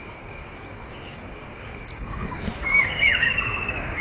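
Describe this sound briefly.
Outdoor insect and bird ambience: a steady high-pitched insect drone.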